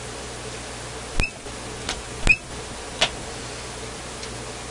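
Two sharp clicks about a second apart, then a fainter one: the alligator clips on a capacitor tester's test leads being clipped onto a capacitor's wires for a leakage test.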